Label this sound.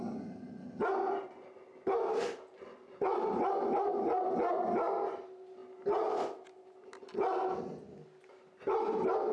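dog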